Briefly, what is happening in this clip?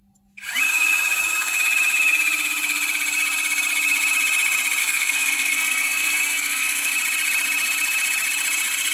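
Battery-powered hydraulic crimping tool's electric motor and pump running steadily with a high whine as the ram advances and the pressure builds.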